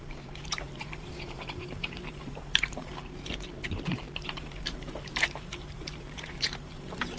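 Close-up eating sounds of grilled chicken being bitten, chewed and pulled apart by hand, with irregular short smacks and clicks throughout. A faint steady low hum runs underneath.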